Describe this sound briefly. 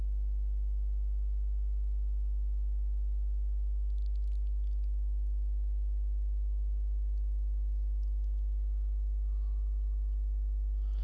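Steady low electrical mains hum with its evenly spaced overtones, with a few faint, brief soft noises over it.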